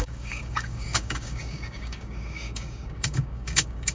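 A brief knock right at the start, then a few sharp clicks spaced out over several seconds: a pump-action salt gun being cocked and fired.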